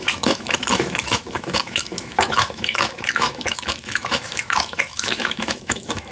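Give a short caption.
Close-miked crunching and chewing of crispy boneless fried chicken by two people eating, a dense run of crackling bites throughout.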